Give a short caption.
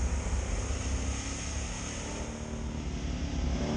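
Chevrolet SB2 small-block V8 race engine running hard under load on an engine dyno during a dyno pull.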